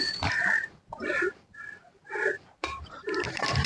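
Badminton rally: several sharp cracks of rackets striking a shuttlecock, spaced irregularly, with short high squeaks of court shoes on the mat between them.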